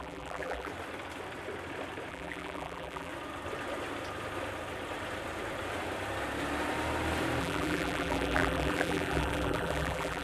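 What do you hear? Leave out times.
Honda 40 three-cylinder four-stroke outboard running with its cowling off, being run in after an overhaul.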